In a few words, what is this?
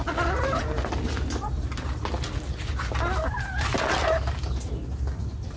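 chicken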